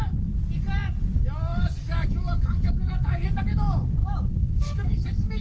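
Voices talking, heard through a loud, steady low rumble of wind and heavy rain on the microphone.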